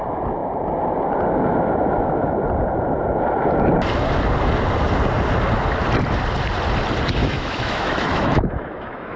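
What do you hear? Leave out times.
Rushing, churning white water of a river rapid heard close up from a camera worn by a swimmer in the current, with splashing right at the microphone.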